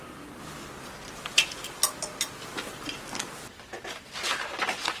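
Light, irregular clicks and short rustles of small objects being handled, starting about one and a half seconds in and growing busier and louder near the end.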